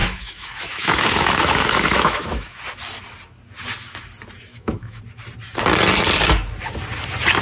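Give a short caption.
A Spellcaster Tarot deck being shuffled by hand, in spells of card rustling.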